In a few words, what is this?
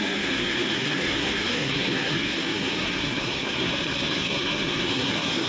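jet turbine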